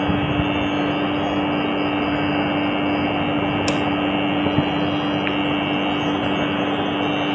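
Steady electrical hum on one held tone from a running egg incubator, with a couple of faint light taps as eggs are set on its wire tray.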